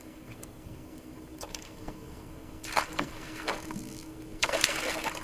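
A hooked wiper, a white bass–striped bass hybrid, splashing and thrashing at the surface as it is scooped into a landing net beside the boat, in bursts about three seconds in and again near the end, over a steady low hum.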